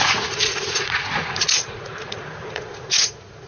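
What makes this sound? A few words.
rifle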